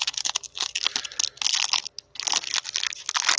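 Wrapper of a Panini Prizm basketball card pack being torn open and crinkled in the hands: dense crackling with a short pause about halfway through.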